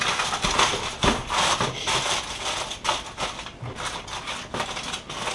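Aluminum foil crinkling and crumpling in irregular crackles as it is wrapped around a pork shoulder.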